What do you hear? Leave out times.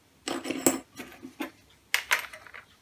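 Metal clinks and short rattles from changing the disc on an angle grinder: a cutting disc is fitted and the old disc is handled and set down. The clinks come in scattered clusters.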